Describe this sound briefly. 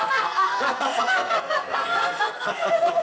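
A group of people laughing together loudly and without a break, women's laughter to the fore: mocking laughter at the answer just given.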